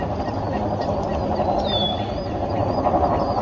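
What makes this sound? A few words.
duck call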